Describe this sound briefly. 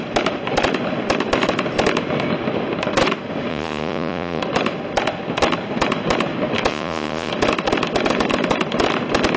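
Mascletà firework barrage.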